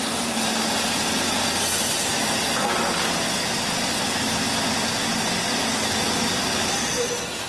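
Pig-feet cutting machine running, its row of blades sawing pig trotters into chunks: a loud, steady mechanical whirr with grinding, easing off a little near the end.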